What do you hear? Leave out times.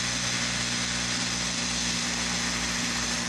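Hot-air rework blower running steadily, a rushing hiss over a low motor hum, heating the solder of a small surface-mount inductor to lift it off the board.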